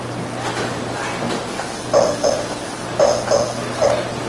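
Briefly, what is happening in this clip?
Speech in short bursts over a steady low hum.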